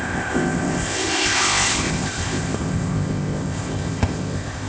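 Wind buffeting the microphone, with the high whine of a Walkera F210 racing quadcopter's motors and propellers swelling briefly about one and a half seconds in.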